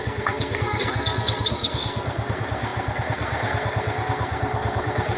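An engine idling steadily with an even low throb. A bird gives a short run of quick high chirps about a second in.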